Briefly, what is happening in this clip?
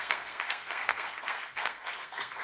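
Applause.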